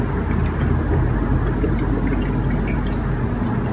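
Distilled water pouring and dripping into a custom PC water-cooling loop's reservoir as it is filled, with the loop's pump just switched on and running under a steady low hum and small dripping ticks.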